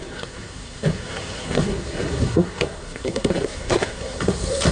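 Scattered knocks, taps and rubbing as a composite crashbox is pushed and seated by hand onto the Lotus Elise's aluminium chassis.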